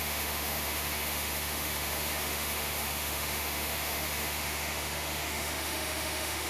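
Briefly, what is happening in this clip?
Large sawmill band saw running steadily with a deep, constant machine hum.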